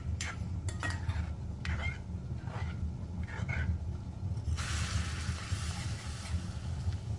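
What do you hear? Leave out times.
Metal ladle stirring tempered dal in a pan, with short clinks and scrapes against the pan.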